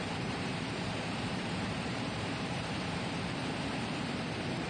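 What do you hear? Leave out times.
Steady, even rushing noise at one constant level, with no distinct events.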